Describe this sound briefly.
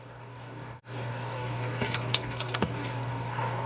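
Aerosol cooking spray hissing in a run of short bursts onto a ceramic baking dish, over a steady low hum.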